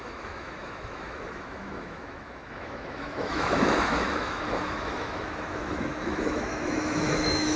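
Wind and surf noise, with a louder rush about three and a half seconds in, then the 12-blade 70 mm electric ducted fan of a Dynam Meteor V3 RC jet coming in on a low pass: a steady hum with a high fan whine, growing louder toward the end.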